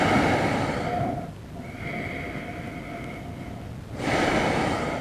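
A man sniffing whisky from a glass held at his nose: two long breaths in through the nose, each about a second and a half, about four seconds apart.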